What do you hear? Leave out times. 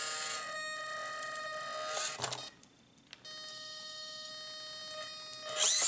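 Electric drive motor and speed controller of a 1/18 scale Eazy RC Patriot crawler whining steadily on the table, the throttle trim set off neutral so the motor drive buzzes without throttle input.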